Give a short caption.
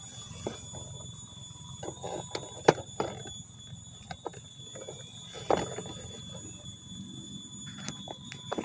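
Light scattered crackles and snaps of dry leaf litter and twigs as someone shifts about on the forest floor, over a faint low rumble and a thin steady high-pitched tone.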